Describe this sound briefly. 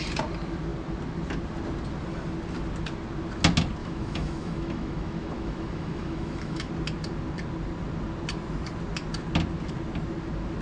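Scattered clicks, taps and clatter of hands and tools working inside an open truck door panel.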